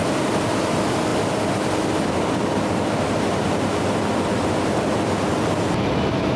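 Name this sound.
machinery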